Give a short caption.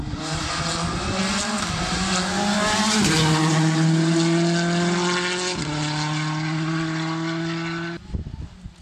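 Rally car engine heard as it approaches along the stage, revving up through the gears in repeated runs.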